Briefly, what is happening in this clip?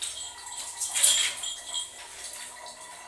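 Water sloshing and splashing as a plastic mug scoops from a steel bucket to pour over a cat being bathed.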